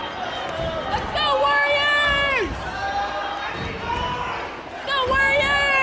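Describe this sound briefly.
A basketball being dribbled on a gym's hardwood court, heard amid a crowd's voices and shouts.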